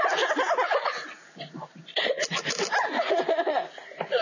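A girl laughing hard in two long bouts of giggles and snickers, with a brief pause a little before halfway.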